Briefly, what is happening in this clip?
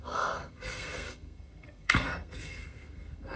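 A woman breathing hard through her mouth in short, noisy breaths and gasps against the burn of a very hot chili chip.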